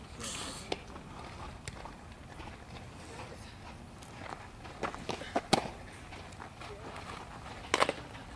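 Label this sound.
softball bat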